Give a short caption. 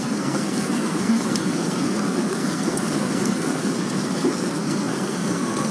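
Recorded rain: a steady, even wash of water noise that does not change.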